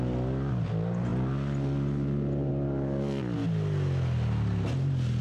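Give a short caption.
Off-road buggy and UTV engines revving hard on a dirt track, the pitch climbing and falling again and again as the throttle is opened and lifted.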